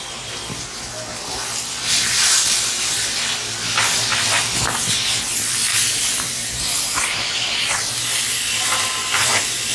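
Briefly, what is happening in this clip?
Chopped cabbage, carrots and beans sizzling as they are stir-fried in a metal wok, with a wooden spatula scraping and tapping against the pan over and over.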